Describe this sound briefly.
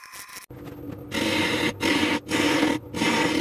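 Wood lathe turning a cherry burl and epoxy blank while a gouge cuts it.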